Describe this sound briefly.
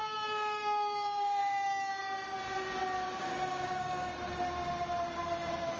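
Fire engine siren wailing.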